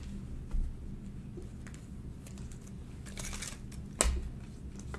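Trading cards being set down onto stacks of cards on a table: a few sharp taps as cards land, the loudest about four seconds in, with a brief soft brushing of card sliding over card just before it.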